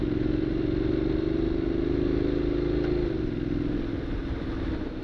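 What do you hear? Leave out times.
Honda NC750X motorcycle's parallel-twin engine running steadily under way. Its note climbs slowly.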